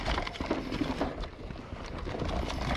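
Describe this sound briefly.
Enduro mountain bike descending a rough dirt forest trail at speed: continuous clattering and rattling of the bike and tyres over bumps and roots, with many sharp knocks and a constant low wind rumble on the microphone.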